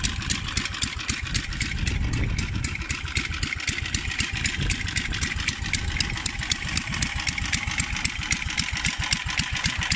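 Air-cooled ACME petrol engine of a BCS four-wheel hay mower running steadily, with an even pulsing exhaust beat.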